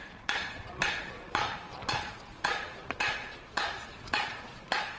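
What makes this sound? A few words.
footsteps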